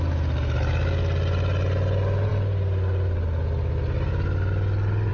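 Off-road 4x4's engine running under load as it works an obstacle, the revs rising a little about a second in and easing off again after about three seconds.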